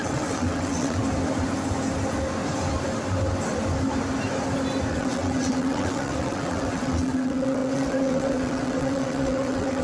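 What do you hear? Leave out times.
Buenos Aires Subte Line E metro train running through a tunnel, heard from inside the car.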